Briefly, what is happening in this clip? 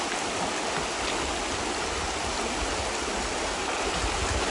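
River water rushing over shallow rapids in a steady wash, with gusts of wind buffeting the microphone in low rumbles.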